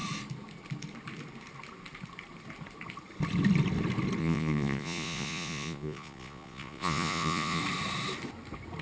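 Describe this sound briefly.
Scuba diver breathing through a regulator, heard underwater.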